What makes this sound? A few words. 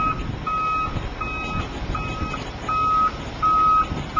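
reversing alarm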